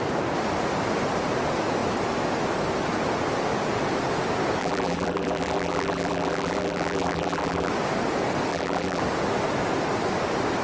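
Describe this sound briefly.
Mountain river rushing steadily over rocky whitewater rapids, an even unbroken hiss of water.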